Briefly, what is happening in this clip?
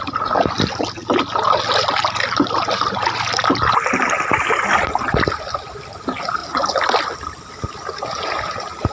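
A hand paddle dipping and pulling through river water from a small boat, with irregular splashes, dripping from the blade and occasional sharp knocks.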